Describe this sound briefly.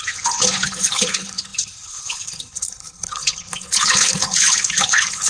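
Water splashing in irregular bursts as live small fish thrash in a metal basin of water.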